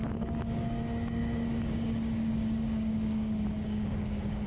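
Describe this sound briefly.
Yamaha YZF-R6's inline-four engine running at a steady cruise.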